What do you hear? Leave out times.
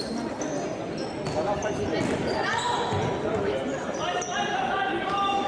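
Indoor football match in a sports hall: the ball being kicked and bouncing on the hall floor, mixed with players' and spectators' shouts echoing around the hall.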